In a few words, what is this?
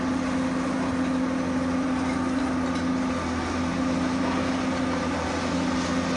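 excavator engine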